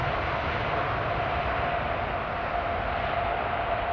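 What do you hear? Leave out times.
Jet engines of an Emirates Airbus A380 running at high power on the runway.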